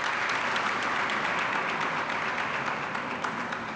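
Audience applauding, many hands clapping together in a dense patter that eases slightly near the end.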